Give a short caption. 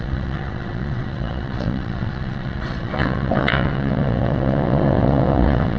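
Low, steady rumble of the docked ferry MV Virgen Peñafrancia IX's engines as its mooring line is being cast off.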